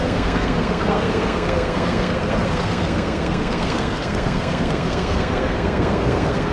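Indoor swimming-pool ambience: a steady wash of water noise from the pool and its overflow gutter, with a faint murmur of voices in the hall.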